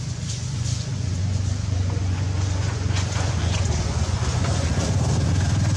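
An engine running with a steady low hum, growing louder over the last few seconds.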